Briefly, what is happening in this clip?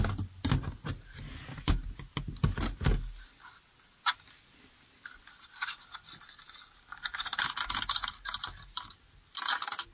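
Hard plastic interior roof-light housing and its wiring connector clicking and rattling as they are handled, in irregular clusters of small clicks with pauses between them.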